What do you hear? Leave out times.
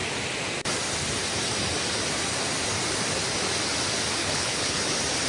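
Waterfall: the steady rush of water cascading down a rock face.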